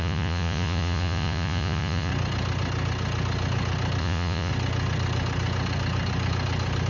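Tractor engine idling steadily, heard up close from the machine itself, with a strong low hum.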